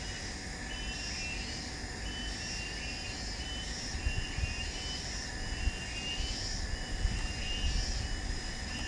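Background ambience: a steady hiss with a short high chirp repeating about every second and a half, and a faint low rumble now and then.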